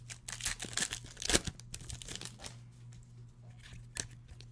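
Football trading cards and their pack wrapper handled by hand: crinkling and rustling with sharp clicks as cards are slid through a stack, busiest in the first three seconds and with one distinct click about four seconds in. A steady low electrical hum runs underneath.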